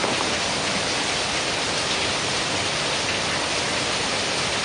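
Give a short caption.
Heavy rain pouring steadily, an even unbroken hiss.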